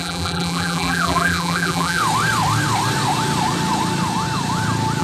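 Ambulance siren in a fast yelp, its pitch swinging up and down about three times a second and growing louder as it approaches. A steady tone joins about two seconds in, over the low rumble of traffic.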